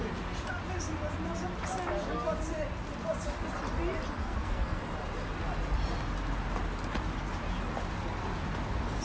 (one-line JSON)
{"title": "R. 5 de Outubro, Buarcos, Portugal - Amolador at Figueira da Foz", "date": "2022-07-25 16:31:00", "description": "Amolador at Figueira da Foz, Portugal. A man riding a specially adapted bicycle to sharpen knives stops to sharpen a knife in front of a restaurant.\nLocals recognise the calling sound of the flute and gather around the \"Amolador\" (knife grinder)", "latitude": "40.16", "longitude": "-8.88", "altitude": "17", "timezone": "Europe/Lisbon"}